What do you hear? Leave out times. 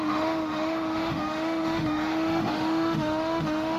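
Nissan Z's V6 held at high, steady revs through a burnout, with the spinning rear tyres squealing on the pavement.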